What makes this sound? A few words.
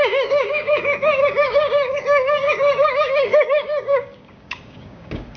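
laughter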